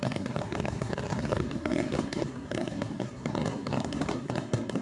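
Aerial fireworks going off overhead in a rapid, irregular string of crackling pops and bangs.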